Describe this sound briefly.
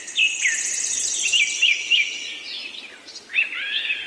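Birds chirping and singing in quick, high, trilling phrases, with short lulls between the phrases.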